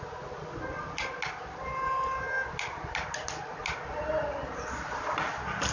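Light, sharp clicks and taps, about nine of them at irregular intervals, from small hard objects being handled.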